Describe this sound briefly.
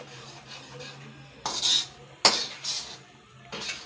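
Metal spoon scraping and clinking against a karahi as dry semolina is stirred and turned while it roasts, in irregular strokes with sharp clinks.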